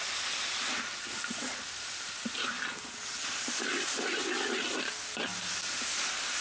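Ginger, garlic and spring onion sizzling in hot oil in a wok, with a metal spatula scraping and clacking against the wok as they are stir-fried, the scraping mostly in the second half.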